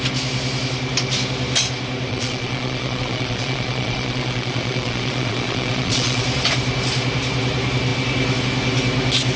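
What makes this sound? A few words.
packaging machine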